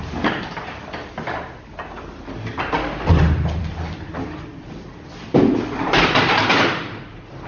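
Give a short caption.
A door being opened and shut.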